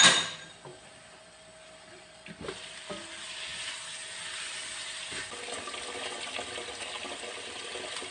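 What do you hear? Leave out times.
Metal cookware clatter at a wok.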